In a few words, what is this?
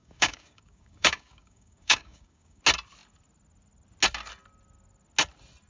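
hammer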